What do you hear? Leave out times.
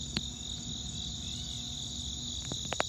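Chorus of insects, a steady, rapidly pulsing high trill.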